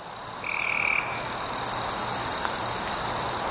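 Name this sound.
animal chorus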